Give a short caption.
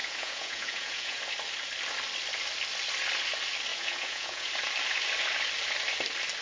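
Whole basasong fish deep-frying in bubbling oil in a round electric frying pan.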